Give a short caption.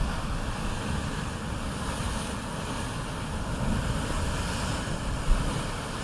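Ocean surf washing in steadily, with wind gusting against the microphone several times.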